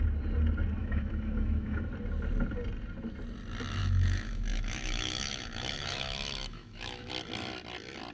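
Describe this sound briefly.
Joyner 1100 Sandviper sand rail's engine running steadily under load while driving through soft sand, heard from on board.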